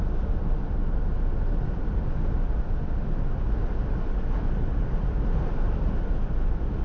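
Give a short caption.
Steady road noise of a car driving on a highway, tyre rumble and wind heard from inside the cabin.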